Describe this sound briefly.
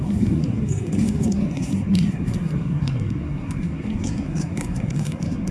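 A West Highland White Terrier chewing and gnawing a toothbrush-shaped dental chew, with many small irregular crunching clicks.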